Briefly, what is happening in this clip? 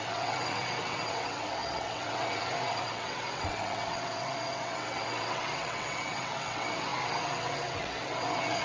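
HART Pet Glide vacuum cleaner running steadily over carpet: a constant motor rush with a whine that wavers slightly in pitch.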